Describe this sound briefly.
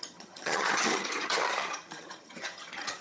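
Refrigerator door ice dispenser dropping ice cubes, pushed by a dog's muzzle on the dispenser paddle.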